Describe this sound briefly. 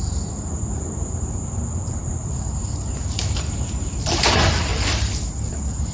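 Steady high insect drone over a low outdoor rumble, broken by a few short scuffs or rustles.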